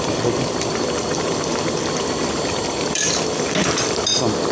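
Pineapple catfish curry bubbling steadily in an aluminium pot while a metal ladle stirs it. A few sharp metallic clinks of the ladle against the pot come about three to four seconds in.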